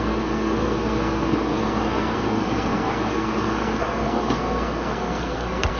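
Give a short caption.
Window air conditioner running: a steady hum with a faint low tone underneath.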